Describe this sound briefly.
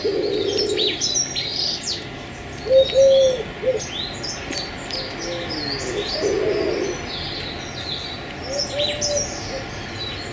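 Garden songbirds chirping and singing in an overlapping run of short high notes and trills.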